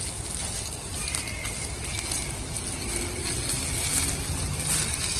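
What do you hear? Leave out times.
Dry fallen leaves crackling and rustling under the wheels of a two-wheeled hive cart and the feet of the person pulling it, over a steady low rumble.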